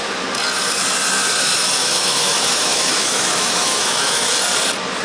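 Performax 16-32 Plus drum sander running, its abrasive drum sanding the face of a segmented wooden ring as the conveyor carries it through. The loud sanding hiss starts about half a second in and breaks off near the end, over the steady hum of the sander's motor.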